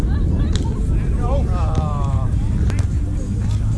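Volleyball being hit in a sand-court rally: two sharp smacks of hands striking the ball, about a second apart near the start and again near three seconds, over a steady low rumble of wind on the microphone. A player's shouted call comes in the middle.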